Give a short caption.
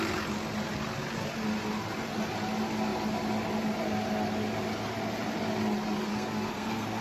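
Hürlimann H-488-T tractor's diesel engine running steadily under load while the Mengele 290 forage harvester it drives chops standing maize: a steady engine drone under a rushing hiss.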